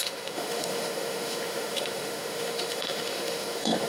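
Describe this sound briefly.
Side-cutting pliers snipping through the coiled spring wire of an old power-tool carbon brush.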